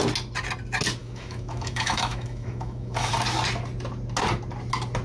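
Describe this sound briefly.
Scattered clicks, taps and rattles of hard plastic parts and a screwdriver being handled while an Epson XP-340 inkjet printer is taken apart.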